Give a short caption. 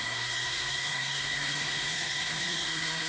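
Formula Ford race car's engine heard from the cockpit while lapping, its pitch rising and falling with the throttle through the corners, with a few sudden steps in pitch at gear changes.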